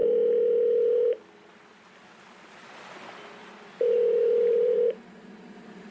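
Telephone ringing tone heard on the line: two long, steady, low beeps, each about a second long, about three seconds apart.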